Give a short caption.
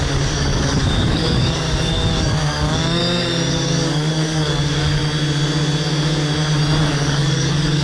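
Multirotor drone's electric motors and propellers buzzing close to the onboard camera, their pitch wavering up and down as the flight controller changes motor speeds.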